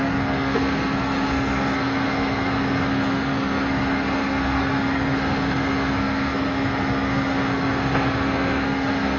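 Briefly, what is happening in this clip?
Steady room noise: an even hiss with a constant low hum, and no distinct events.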